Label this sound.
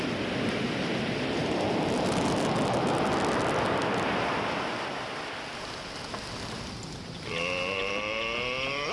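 rushing noise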